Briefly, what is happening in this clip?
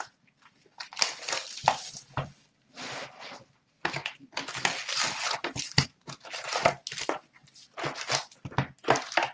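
Crinkling, tearing and rustling of plastic wrap and cardboard packaging in irregular bursts as a sealed box of 2013-14 Upper Deck SP Authentic hockey cards is unwrapped and opened and its packs are taken out.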